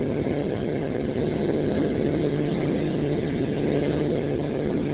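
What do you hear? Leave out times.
Steady rush of wind buffeting the microphone over sea surf washing against rocks, swelling and easing slowly.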